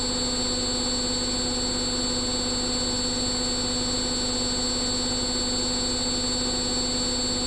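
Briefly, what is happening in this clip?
Front-loading washing machine spinning its drum at a constant high speed: a steady hum with a fixed-pitch whine from the motor, unchanging throughout.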